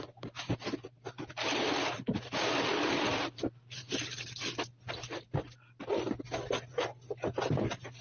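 A cardboard box lid scraping as it is slid off, with two scraping stretches about one and a half and two and a half seconds in, then light clicks and rustles as the box and its bagged plastic kit parts are handled.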